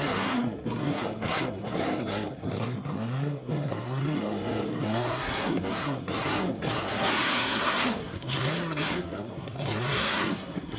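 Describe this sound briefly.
Formula Offroad unlimited-class buggy's engine heard from inside the cockpit.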